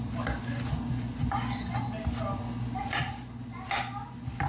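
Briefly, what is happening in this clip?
Chef's knife cutting zucchini on a wooden cutting board.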